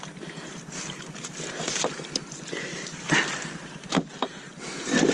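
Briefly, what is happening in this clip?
Rocks being turned over by hand among wet kelp: stone knocking against stone and kelp rustling and sloshing.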